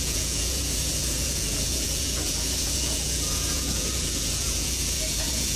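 A steady, loud rushing roar with a deep rumble underneath, unchanging throughout, of the kind made by a large burner or fan in a busy cooking area.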